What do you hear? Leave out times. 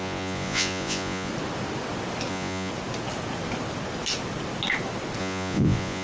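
A few light clicks and taps from small objects being handled, over a steady hiss.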